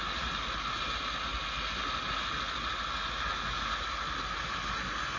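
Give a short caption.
Small electric motors spinning the four propellers of a scale model B-17F, a steady whirr that neither rises nor falls.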